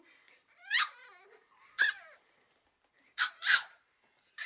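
French Bulldog–Boston Terrier mix puppy barking: five short, high barks about a second apart, two of them in quick succession near the middle.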